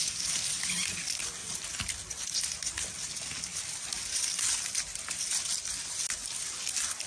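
Leaves rustling and stems snapping as plums are plucked by hand from leafy branches, with many small irregular clicks and soft knocks of fruit handled among the pile in a wicker basket.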